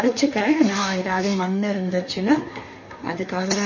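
A woman's voice talking.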